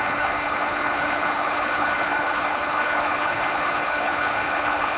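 Handheld electric heat gun (PT47VR) running steadily: a constant blowing rush with a steady fan whine as it shrinks a heat-shrink butt connector on a wire splice.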